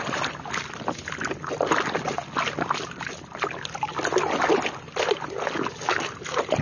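Muddy water sloshing and splashing in a plastic basin as a plastic toy car is swished and scrubbed through it by hand, in irregular strokes.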